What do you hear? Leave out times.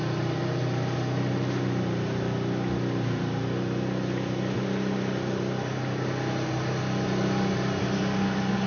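A steady low hum with a few held pitches, machine-like and unchanging.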